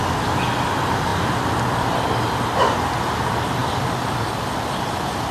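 Steady background hum and hiss, with a single short dog bark about two and a half seconds in.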